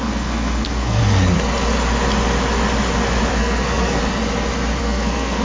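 Steady whirring hum of a CD/DVD duplicator tower's cooling fans and optical drives running while they burn LightScribe disc labels. A small click and a short low tone come about half a second in.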